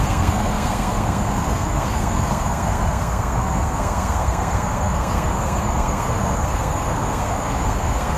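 Forest insects keeping up a steady, high-pitched continuous buzz over a low rumble.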